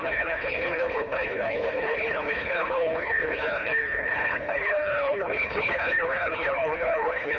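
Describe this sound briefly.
Garbled voices of other CB operators coming through a CB radio's Uniden external speaker, thin and band-limited.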